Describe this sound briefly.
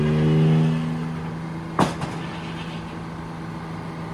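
Frick circular sawmill driven by a three-cylinder Detroit Diesel engine.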